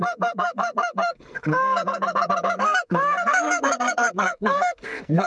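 Goose call blown by hand in a fast, loud series of honks and clucks, about six notes a second, with a short break about one and a half seconds in and then a longer unbroken run of quick notes. It is calling to ducks circling over the decoy spread.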